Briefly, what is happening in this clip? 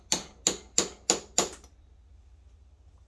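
A small hammer striking a steel punch.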